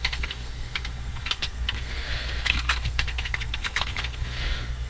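Typing on a computer keyboard: a run of irregular keystroke clicks, in quick clusters with short gaps, as commands are entered.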